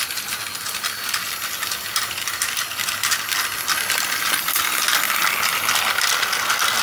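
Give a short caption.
Plarail C12 steam locomotive toy's battery motor and gearbox whirring as it runs, with the plastic wheels of its five container wagons clicking and rattling on the plastic track.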